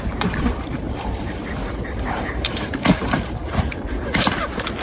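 Twigs and branches of a fallen conifer snapping and rustling as a person pushes through its crown: scattered sharp cracks, coming more often near the end.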